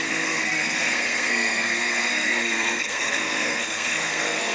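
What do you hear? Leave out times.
Handheld electric circular saw running steadily as it cuts through the wooden top of an antique chest of drawers, with a high, even motor whine.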